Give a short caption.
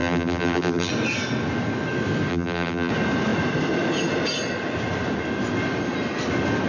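Double-stack container cars of a freight train rolling past at speed: a steady loud rumble of steel wheels on rail, a thin steady high squeal and a scattering of sharp clicks as the wheels cross the rail joints.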